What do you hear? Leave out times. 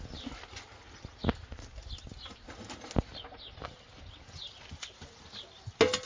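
A metal fire shovel scraping and knocking against stone and ash while embers are raked in an open hearth, giving a few scattered sharp knocks.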